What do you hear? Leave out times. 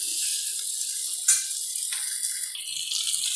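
Green chillies sizzling in hot oil in an iron kadhai, a steady hiss, while a steel spatula stirs them.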